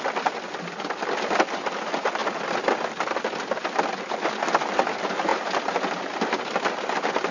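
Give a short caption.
Heavy rain falling on a corrugated tin roof: a dense, steady patter of countless small drop hits that holds even throughout.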